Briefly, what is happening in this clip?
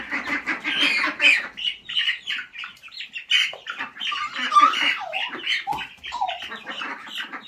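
A flock of young ducks and chicks calling over scattered feed, many rapid high calls overlapping.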